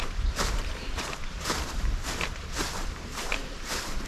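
Footsteps of a person walking across a dry grass lawn, an even pace of about two steps a second.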